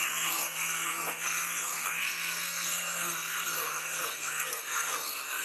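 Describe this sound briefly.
Angle grinder with a sanding pad running against a wooden knife handle: a steady motor whine with the rasp of sanding.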